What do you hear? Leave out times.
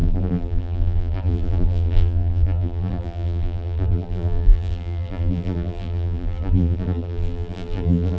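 Inside a car driving on a wet road: a steady low rumble of tyres and road noise, with rain on the windshield.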